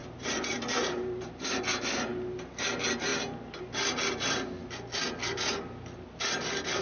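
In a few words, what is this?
file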